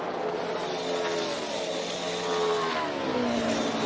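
A NASCAR Cup Series stock car's V8 engine at full racing speed. Its note holds steady, then falls in pitch a little past halfway through.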